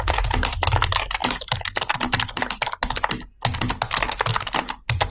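Fast two-handed typing on a Dell KB212-B slim membrane keyboard: a rapid, dense run of key clicks with a short break about three and a half seconds in.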